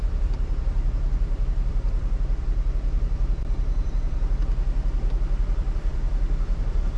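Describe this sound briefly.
Steady low rumble of a car running slowly, heard from inside the cabin.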